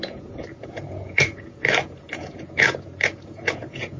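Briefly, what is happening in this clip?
Dry clay being chewed in close-up.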